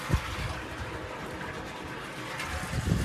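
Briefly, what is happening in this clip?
An engine idling steadily.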